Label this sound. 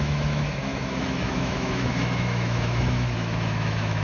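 go-kart engine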